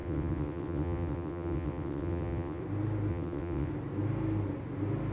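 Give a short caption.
Engine-driven generator running steadily: a constant low drone with a slight regular throb.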